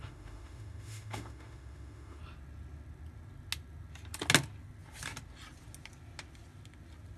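Scattered small clicks, taps and scrapes of hands handling an opened smartphone and a multimeter's ground lead on a desk, with the loudest knock about four seconds in.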